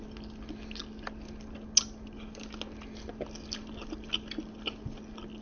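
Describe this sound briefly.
Close-up chewing of seafood.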